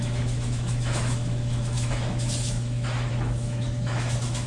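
Seasoning shaken from a shaker can onto fish fillets: several short rustling shakes of falling grains, over a steady low hum.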